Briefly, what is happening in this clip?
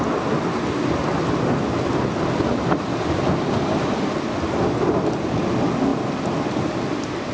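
Steady rain during a thunderstorm, with rolling thunder rumbling low through the first part. A quieter lull follows.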